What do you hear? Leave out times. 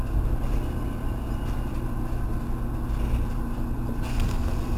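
Sanyo 5000 series electric train running through a tunnel, heard from inside the car: a loud, steady low rumble of the running gear, with a few short sharp clicks.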